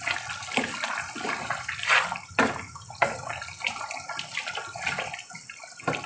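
Thick tomato-based goat stew with potatoes bubbling as it simmers in a pan while a wooden spatula stirs through it, with irregular pops, clicks and knocks over a steady wet hiss.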